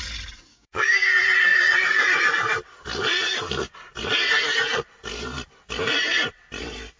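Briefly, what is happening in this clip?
Horse neighing.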